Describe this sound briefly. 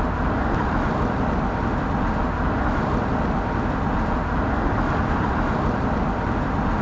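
Steady road noise of a car driving at constant speed: tyre roar and wind rush with a faint hum.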